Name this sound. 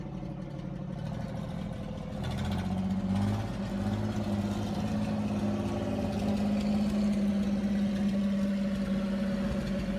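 truck engine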